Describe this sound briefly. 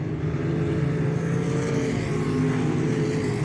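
Race car engines, among them a winged dirt-track car, running laps around a dirt oval during practice.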